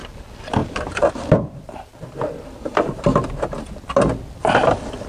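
Alternator being worked by hand into a tight engine bay: irregular knocks, clunks and scrapes of its metal housing against the parts around it, with a sharper knock about one and a half seconds in.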